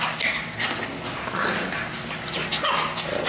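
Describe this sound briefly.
English bulldog puppies vocalising as they play-fight over rope toys, with a handful of short, high yelps and whimpers. Between them come many small clicks and scrapes of claws and toys on the tile floor.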